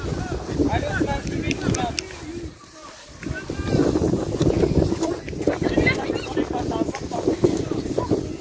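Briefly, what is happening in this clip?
Indistinct children's voices and calls, with light repeated thuds of footballs being dribbled and kicked on artificial turf.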